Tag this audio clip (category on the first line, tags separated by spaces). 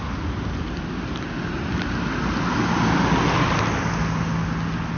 Sound effects > Vehicles
field-recording tampere